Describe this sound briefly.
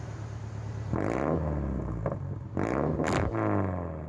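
Naturally aspirated Subaru flat-four in an Impreza with its muffler and resonator removed, run through a straight 2.5-inch exhaust with the stock cat.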